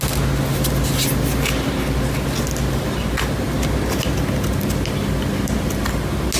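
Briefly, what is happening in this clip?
Hands handling the plastic gearbox housing and gears of a Traxxas EZ-Start starter: scattered faint clicks and taps.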